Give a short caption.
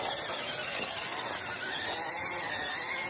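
WPL C24 1/16-scale RC crawler's electric motor and gearbox whining as it drives, the pitch wavering up and down with the throttle. Scattered sharp knocks and clicks run through it.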